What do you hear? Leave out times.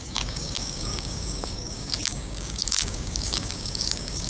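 Opossum right at the trail camera, making sharp crunching clicks close to the microphone, as of chewing.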